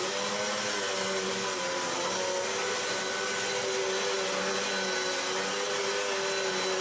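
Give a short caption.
A Vax Energise Pulse Pet 750 W bagless upright vacuum cleaner running while being pushed back and forth over carpet, picking up grit.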